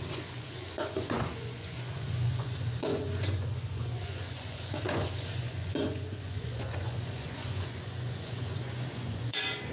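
Metal slotted spatula stirring and scraping chicken pieces and masala powders in a steel pot, with several sharp clinks against the pot's side, over a faint steady sizzle from the pot on the flame.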